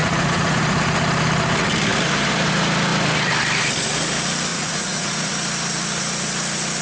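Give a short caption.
Wood-Mizer LT15 portable band sawmill running, its engine driving the band blade through a walnut crotch log.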